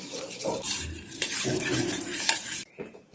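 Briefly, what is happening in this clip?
Spoon stirring a thick flour-and-water batter in a stainless steel bowl.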